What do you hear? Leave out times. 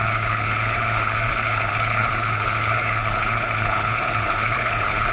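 Dragster engine idling steadily.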